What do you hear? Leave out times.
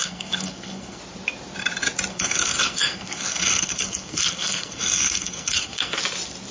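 Utility-knife blade shaving thin curls off the face of an old bar of Svoboda factory soap.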